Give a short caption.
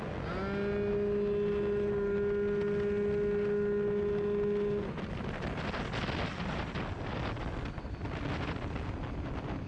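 Yamaha Aerox two-stroke scooter engine with a steel-bore Polini Corsa 70cc kit, running hard at high revs under throttle.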